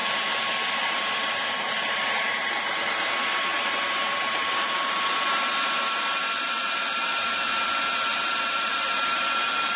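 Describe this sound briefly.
Electric food processor running steadily, blending basil, parsley, garlic and pine nuts into pesto while olive oil is drizzled in through the feed tube.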